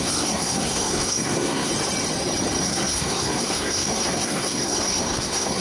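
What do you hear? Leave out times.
Jet aircraft engines running on a carrier flight deck: a loud, steady rushing noise with a high whine.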